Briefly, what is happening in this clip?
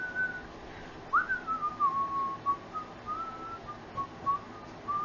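A person whistling a slow tune in single clear notes.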